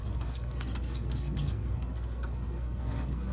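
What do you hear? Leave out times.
Cleaning a shelf by hand.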